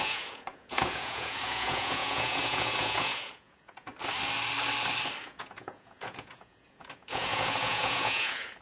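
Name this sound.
power screwdriver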